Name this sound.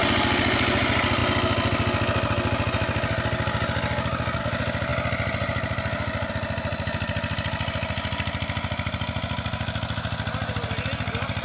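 power tiller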